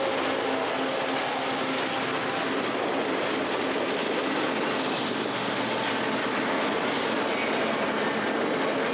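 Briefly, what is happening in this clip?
Double-stack intermodal freight train passing close by at speed: the steady rush and rattle of well cars and their wheels on the rail.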